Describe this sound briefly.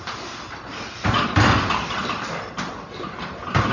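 Gloved punches hitting a leather double-end bag in a series of sharp knocks.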